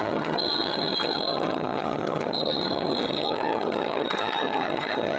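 Players and spectators shouting at a football match, with two one-second blasts of a referee's whistle about a second and two and a half seconds in, and a fainter, longer whistle near the end.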